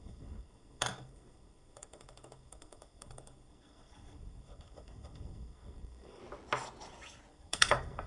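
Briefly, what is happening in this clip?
Hands handling a mouse's cardboard packaging tray and paper instruction leaflet: soft rustling and scraping with a few sharp taps and clicks.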